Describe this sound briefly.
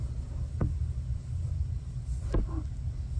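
Light clicks and taps from handling a nail polish brush.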